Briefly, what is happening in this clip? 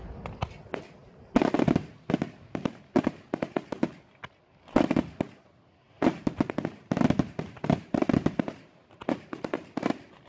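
Daytime aerial fireworks bursting overhead in sharp bangs.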